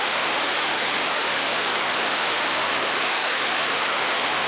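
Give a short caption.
Boiler safety valve lifted and blowing off steam to the atmosphere.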